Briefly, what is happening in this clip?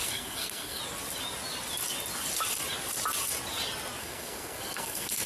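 A wooden roller rubbed and knocked against a wooden board, crushing onion by hand: uneven scraping strokes with a few sharp knocks.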